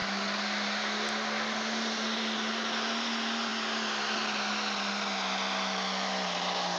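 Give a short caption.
Super stock pulling tractor's engine running flat out under load as it drags the sled down the track, a steady high-pitched note with heavy mechanical noise.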